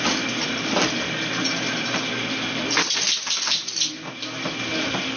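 A dog pawing and scratching at a blanket on a bed: fabric rustling with scattered scratches and a quick flurry of them about three seconds in, over a steady low hum.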